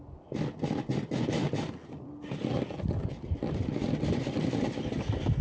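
Amewi Spirit radio-controlled rock crawler's motor and gearbox whirring in stop-start bursts as its tyres scrabble and scrape against a box-shaped trial obstacle. It starts about half a second in, pauses briefly around two seconds, then runs on more steadily.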